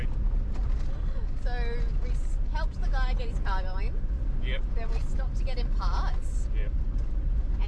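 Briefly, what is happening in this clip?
Steady road and engine noise inside the cab of a Toyota LandCruiser 79 Series driving on a dirt road, loud and low.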